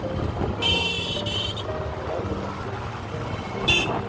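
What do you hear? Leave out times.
Royal Enfield Classic 350's single-cylinder engine running under way in traffic.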